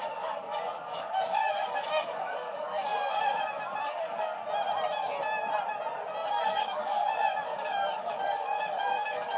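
A flock of whooper swans calling, many birds at once in a dense chorus of overlapping calls with no break.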